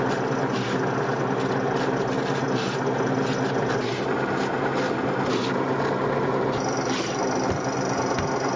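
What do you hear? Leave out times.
A stream of liquid poured into a metal tray.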